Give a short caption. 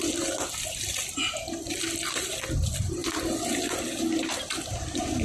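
Wet mud squelching and sloshing as gloved hands and boots work in a mangrove crab hole, with scattered sharp clicks.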